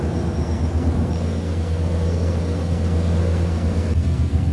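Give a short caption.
Tour boat's engine running steadily under way, a low droning hum, with the rush of water and wind around the moving hull.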